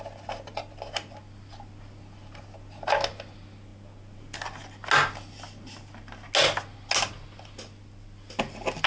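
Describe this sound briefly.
Plastic clicks and knocks from the top cover and housing of a Pfaff Creative 1469 sewing machine being handled and opened by hand. They come irregularly.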